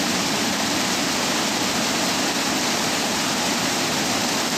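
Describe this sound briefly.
Floodwater rushing steadily over a low concrete river ford and spilling down its downstream edge as rapids.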